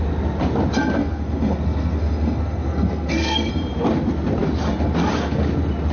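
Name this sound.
train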